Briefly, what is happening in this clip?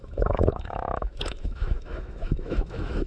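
Muffled underwater noise picked up by a camera in its waterproof housing: irregular rumbling and gurgling of water moving around it, with scattered sharp clicks.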